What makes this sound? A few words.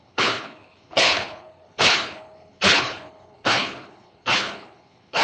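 hammer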